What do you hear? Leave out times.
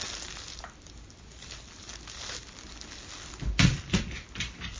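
Fabric cat play tunnel crinkling and rustling as a cat runs through it.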